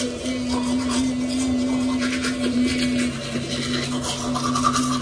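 Electric toothbrush humming steadily while someone brushes their teeth, with bristles scrubbing against the teeth.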